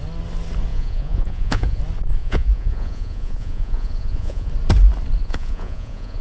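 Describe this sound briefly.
A hoe chopping into the soil, about five dull strikes at uneven intervals, each a sharp hit with a heavy thud.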